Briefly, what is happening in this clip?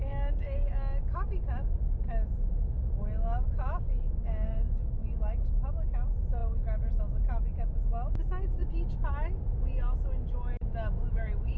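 Steady low road and engine rumble inside a moving vehicle's cabin, under a woman's talking and laughter.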